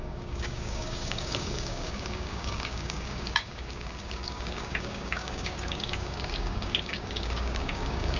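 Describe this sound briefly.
Battered vegetable fritters (twigim) sizzling in hot oil, with a metal spatula and tongs clinking and scraping against a stainless bowl and the wok.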